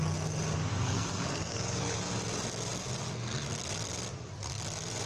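Demolition derby car engines running and revving, a steady mechanical rumble with no impact standing out.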